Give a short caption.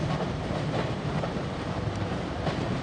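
Electric multiple-unit train rolling slowly over the station pointwork, its wheels clattering steadily over rail joints and crossings.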